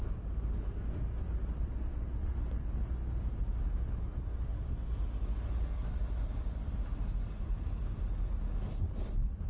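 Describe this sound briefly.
Car's engine and road noise heard from inside the cabin while driving through city traffic, a steady low rumble.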